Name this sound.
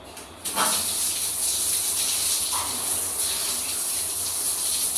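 water sprayer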